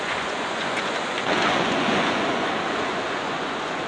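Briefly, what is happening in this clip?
Steady wash of surf and wind, with the crinkling and rustling of plastic instant-noodle packets and sachets being handled and torn open.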